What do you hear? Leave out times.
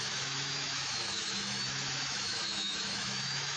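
Electric angle grinder fitted with a sanding disc, running steadily and abrading a wooden door panel: a loud, continuous gritty hiss over a high motor whine that wavers up and down in pitch.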